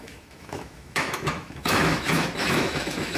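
Hard plastic scraping, rattling and knocking as a second-generation Toyota Prius headlight assembly is pushed and worked back into place. It starts with a few light clicks, then gets louder and busier about a second in.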